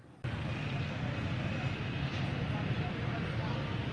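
Steady outdoor street noise, a low rumble of road traffic, starting abruptly about half a second in.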